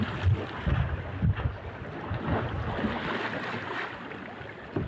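Wind buffeting the microphone over the sea wash around a fishing boat's hull, with a few dull low knocks in the first second and a half.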